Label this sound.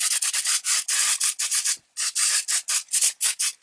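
spray can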